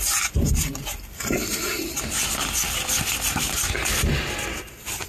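Cardboard baseball trading cards being handled and flipped through by hand: a papery sliding and rustling of card on card, with two soft thumps, about half a second in and again about three and a half seconds later.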